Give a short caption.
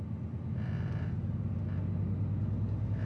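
DAF XF truck's diesel engine running while driving, heard inside the cab as a steady low drone that grows louder for stretches and eases off as the load changes. A few brief clicks come through over it.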